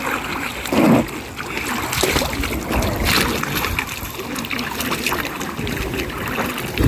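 Oars of an inflatable rowing boat dipping and splashing in lake water, with a louder thump about a second in.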